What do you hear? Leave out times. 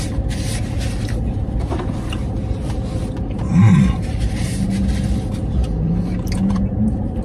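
A man eating a burger close to the microphone: soft chewing, and rustles and clicks from the food and its wrapper, over a steady low rumble.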